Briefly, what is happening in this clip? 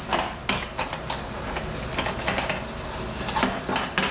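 Dishes and cutlery clattering, with many short knocks and clinks, over a steady mechanical rumble.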